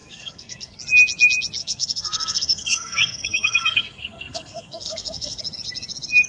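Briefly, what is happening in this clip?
Several songbirds singing.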